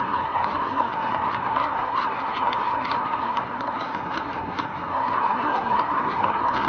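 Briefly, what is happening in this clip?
Bicycle ride heard from a bike-mounted camera: steady noise from the tyres and wind with a constant hum, and scattered small clicks and rattles from the bike and mount.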